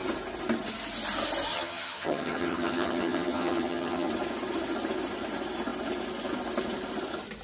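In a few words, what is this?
water splashing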